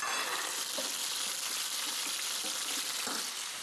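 Flour-dusted chicken pieces sizzling steadily in hot fat in a frying pan, browning to a golden crust. A plate clinks on the stovetop just after the start, and there is a short knock a little past three seconds in.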